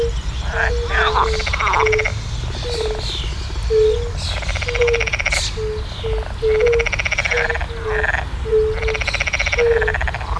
ROD Bażant, Aleja Spacerowa, Siemianowice Śląskie - firebelly toads, shots
small pond, nature reserve, the gentle sound of fire-bellied toads (Bombina bombina), a River warbler, unavoidable shooting from nearby, surrounding traffic drone
(Sony PCM D50, DPA4060)
Siemianowice Śląskie, Poland